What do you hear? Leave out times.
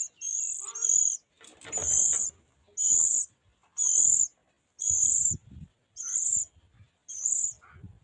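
Oriental magpie-robin nestlings calling from the nest.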